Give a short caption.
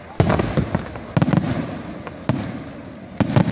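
Aerial firework shells bursting overhead.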